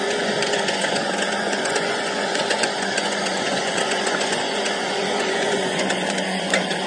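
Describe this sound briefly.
JCB 3DX backhoe loader's diesel engine running as the machine drives over a rough dirt track, heard from inside the cab, with steady clatter and many small rattles.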